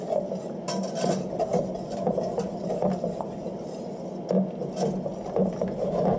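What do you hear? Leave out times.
Wire whisk stirring a flour-thickened chicken-stock sauce with bacon in a metal pan: a continuous swishing scrape with many small clicks of the wires against the pan.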